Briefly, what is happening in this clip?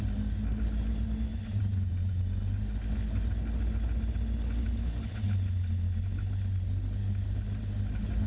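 Snowmobile engine running steadily at speed.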